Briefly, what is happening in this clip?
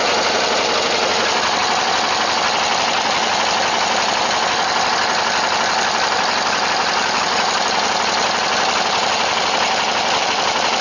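Briggs & Stratton riding-mower engine running steadily at close range, just after being started.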